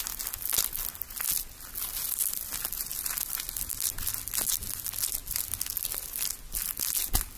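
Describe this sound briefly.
Skewered marshmallows burning, crackling with many irregular sharp pops.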